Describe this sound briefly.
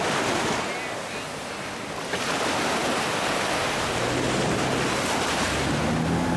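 Sea surf breaking and washing up the beach, rising and falling in long surges, with wind gusting over the microphone.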